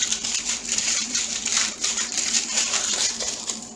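Thin clear plastic packaging, small bags of diamond-painting drills and a plastic sleeve, crinkling as hands handle it. It dies down just before the end.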